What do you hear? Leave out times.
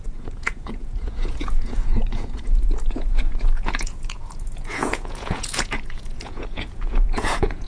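Close-up biting and chewing of a thick whole slab of bacon, with many sharp wet mouth clicks.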